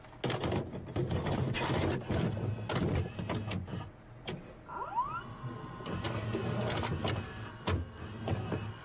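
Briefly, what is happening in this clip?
A videocassette recorder loading a tape.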